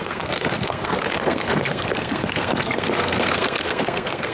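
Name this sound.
gravel crunching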